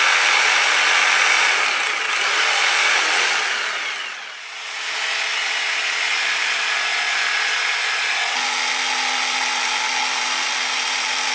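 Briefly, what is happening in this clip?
Electric jigsaw cutting through a wooden board, its motor running steadily under the rasp of the reciprocating blade.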